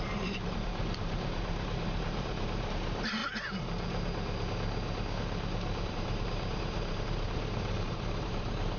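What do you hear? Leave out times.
Piper Cherokee 140's four-cylinder Lycoming engine and propeller running steadily, heard from inside the cabin.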